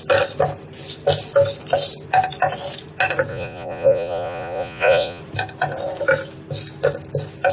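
Wooden spatula stirring whole spices (dried red chillies, cloves, peppercorns, coriander seeds) as they dry-roast in a non-stick frying pan: faint, irregular light taps and scrapes of the spatula and seeds on the pan.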